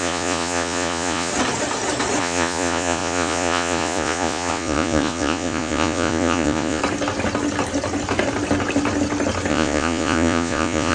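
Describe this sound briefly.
Motorised meat grinder running steadily with a constant hum while jelly is pushed through its perforated plate.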